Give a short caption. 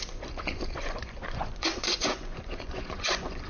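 A person slurping luosifen rice noodles and chewing them.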